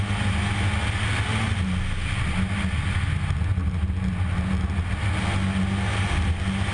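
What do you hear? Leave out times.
Škoda Fabia R2 rally car's four-cylinder engine driven hard at high revs, its pitch repeatedly rising and dropping with gear changes and lifts, over a continuous rush of tyres on loose gravel, heard from inside the car.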